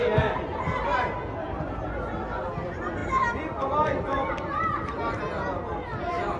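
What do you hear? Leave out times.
Chatter and calls of many voices, young children and adults together, in a large indoor football hall.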